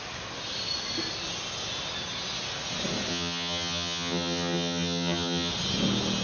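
Water poured into a hot pan of toasted siopao cooking in oil hisses and sizzles with steam. From about three and a half seconds in, a passing vehicle's engine hum rises over it and becomes the loudest sound.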